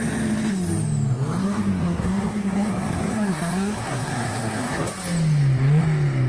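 Volkswagen Gol drag car's engine revving up and down repeatedly at the start line, rising to its loudest about four and a half to five and a half seconds in as the front tyres spin in a smoky burnout.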